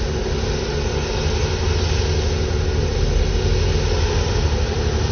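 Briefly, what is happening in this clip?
Offshore pedestal crane's machinery running as a steady drone of several low hums.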